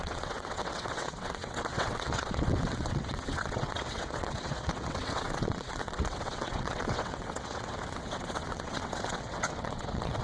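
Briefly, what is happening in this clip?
Steady rain, with many single drops tapping sharply close by.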